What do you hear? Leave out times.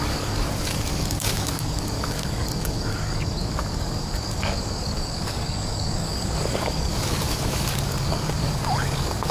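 A steady, high-pitched insect chorus, with a few scattered snaps and rustles of footsteps in bankside vegetation.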